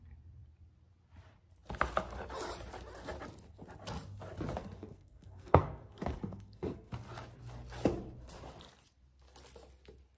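Books and packaging being handled while rummaging in a delivery box for the next book: a run of irregular rustles, slides and knocks, with a sharp knock about five and a half seconds in and another a couple of seconds later.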